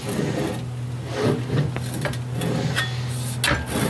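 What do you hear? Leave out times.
Sheet steel being rolled back and forth through an English wheel between the upper wheel and a slight-radius lower die, shaping a curve into a patch panel.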